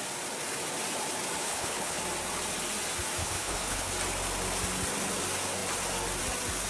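Street sweeper truck working with its rotating side brush down and water spraying: a steady rushing hiss over a low engine drone, with a few faint knocks.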